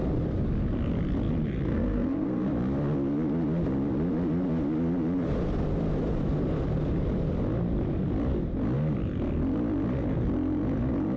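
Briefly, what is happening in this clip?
450cc motocross bike engine at race pace, heard on board, its pitch rising and falling repeatedly as the throttle is opened and shut through the track's corners and jumps.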